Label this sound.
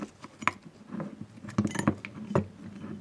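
cast iron parts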